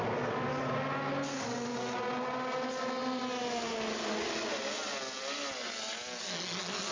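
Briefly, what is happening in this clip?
Race car engines running at high revs, several notes overlapping and their pitch swelling up and down as cars go by.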